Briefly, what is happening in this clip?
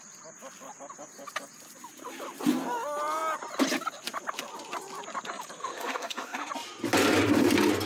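Hens clucking and calling.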